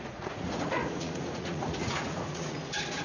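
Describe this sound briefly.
A small garbage truck running as it moves off and pulls up again, with scattered knocks and rattles.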